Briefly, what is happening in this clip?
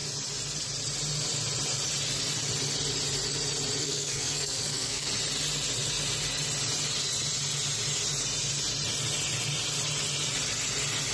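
Thin slices of meat sizzling steadily on a ridged grill plate, with a few sharp clicks of metal tongs against the plate.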